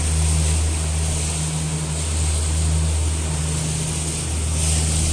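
Speedboat engine running at cruising speed, a steady low drone that swells and eases slightly, with water rushing past the hull under it.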